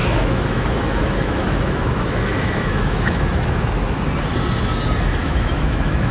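Steady outdoor rumble and hiss, heaviest in the low end, of the kind wind and road traffic make, with a light click about three seconds in.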